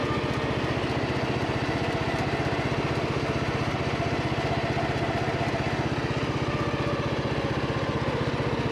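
Racing mower built from a Craftsman II riding mower, its small engine running steadily at a constant speed while driving, heard close from the driver's seat.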